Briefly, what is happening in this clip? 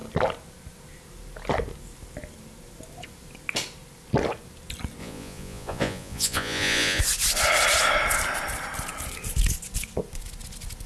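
Close-mic mouth sounds from drinking: a few separate gulps and wet clicks.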